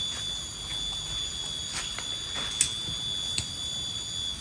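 Steady, high-pitched drone of forest insects, several pure tones held at once, with scattered light clicks and knocks, the sharpest a little before three seconds in.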